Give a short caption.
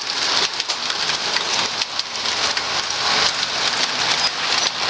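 O scale two-rail model trains running on the layout: metal wheels rolling on the rails make a continuous rushing clatter full of small clicks.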